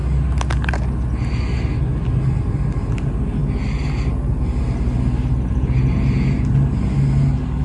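Steady low vehicle rumble, with a soft higher hiss that comes back about every two and a half seconds and a few light clicks about a second in.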